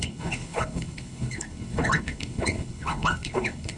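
A marker writing words on a glass lightboard: a string of short, high squeaks and light ticks as the tip drags and taps across the glass.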